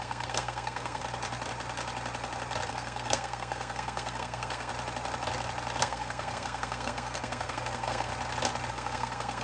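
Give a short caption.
Vintage Brother Pacesetter XL703 home sewing machine running steadily while sewing a decorative stitch.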